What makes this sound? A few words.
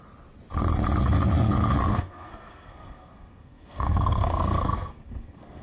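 snoring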